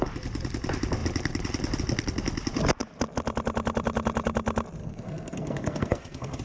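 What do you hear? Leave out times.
Paintball marker firing rapidly, heard from a camera mounted on its barrel.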